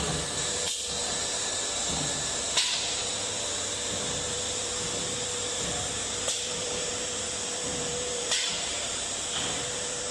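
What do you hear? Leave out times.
StyleCNC S4 automatic nesting CNC router working a wood panel.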